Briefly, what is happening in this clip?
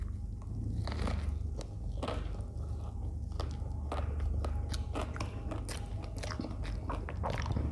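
Close-miked chewing of a toasted sandwich: crisp crunches and sharp mouth clicks and smacks, repeated irregularly.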